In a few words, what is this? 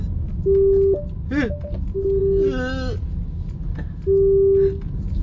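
parking sensor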